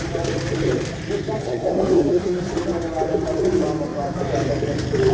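Domestic pigeons cooing, low wavering calls that overlap one another, with faint voices in the background.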